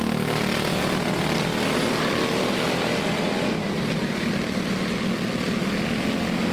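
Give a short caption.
Quarter midget race cars running at speed: a continuous, steady buzz of small single-cylinder engines.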